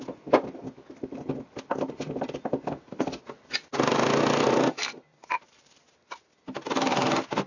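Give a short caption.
Hammer tapping on a car fender's sheet metal from behind, working out a low spot.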